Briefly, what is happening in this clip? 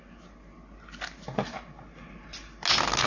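A Magical Creatures Tarot deck being shuffled by hand.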